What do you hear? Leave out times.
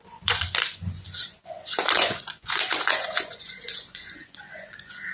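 Metal spoon scraping and tapping in a ceramic bowl of dry gram flour and spices.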